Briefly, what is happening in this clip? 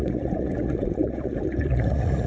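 Muffled underwater gurgling of scuba divers' exhaled bubbles and regulators, heard through a camera housing.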